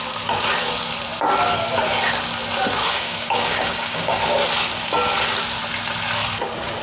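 A spatula stirs and turns stuffed pointed gourds in oil in a nonstick frying pan. The oil sizzles lightly, and the spatula knocks against the pan now and then, most sharply about a second in.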